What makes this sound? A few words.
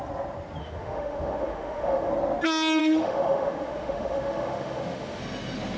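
diesel train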